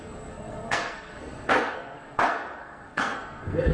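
Four slow, sharp hand claps about three quarters of a second apart, each with a short ringing tail, then a brief voice near the end.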